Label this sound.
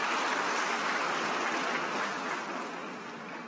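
applause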